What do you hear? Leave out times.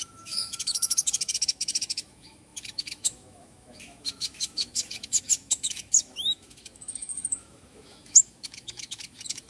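Kolibri ninja sunbird singing its crisp 'nyecret' chatter: fast runs of high, dry notes broken by short pauses.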